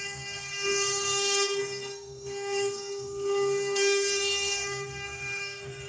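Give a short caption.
Multi-spindle CNC router's four spindles running and cutting into a wooden board.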